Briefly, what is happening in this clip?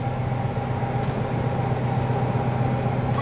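Diesel locomotive engine running under steady load with a low drone and a higher whine, growing steadily louder, with a few faint clicks.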